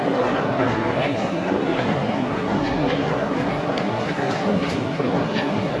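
Steady rustling and rubbing noise from a body-worn camera against a puffer jacket as the wearer walks, with indistinct voices in the background.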